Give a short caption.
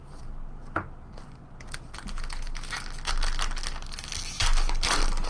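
Foil wrapper of a Bowman Draft baseball card pack being torn open and crinkled by hand.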